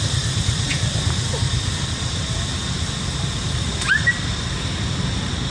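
A low steady rumble with a faint high hum throughout; about three and a half seconds in, one short rising squeak from an animal.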